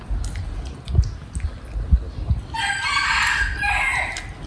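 A rooster crowing once, one call of about a second and a half starting a little past the middle, with a few faint low knocks underneath.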